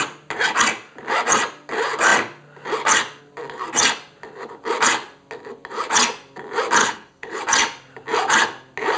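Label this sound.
saw file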